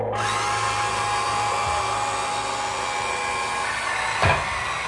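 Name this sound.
toy excavator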